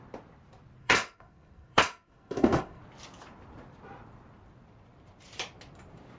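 Cordless nail gun firing into the wooden window frame's corner joint: three sharp shots in quick succession after about a second, and a fainter click near the end.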